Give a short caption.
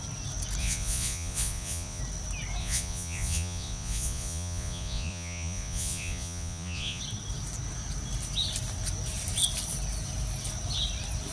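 Outdoor garden ambience: small birds chirping on and off over a steady, high-pitched insect hum, with a low rumble throughout.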